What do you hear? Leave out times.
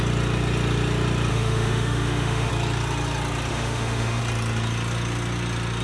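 Lawn mower engine running steadily, rising and falling a little in loudness.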